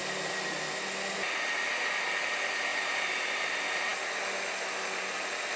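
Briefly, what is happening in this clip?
Worm-drive SKIL Mag77 saw fitted with a Prazi Beam Cutter chainsaw bar, ripping lengthwise along a timber beam: a steady motor whine over the chain chewing through the wood.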